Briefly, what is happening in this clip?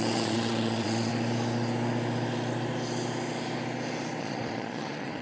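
The Alco 2-8-0 Consolidation steam locomotive Arcade & Attica No. 18 and its passenger cars run past.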